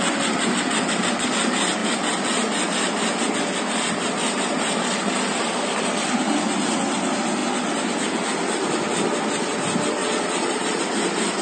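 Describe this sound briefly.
Small plastic-geared DC "BO" gear motors of a robot car running steadily, an even whir of motors and gearboxes as the wheels turn.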